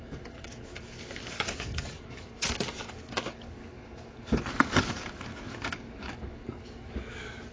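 Plastic blister-card packs being handled and set down against a backdrop, with a few light clicks and crinkles of the plastic packaging.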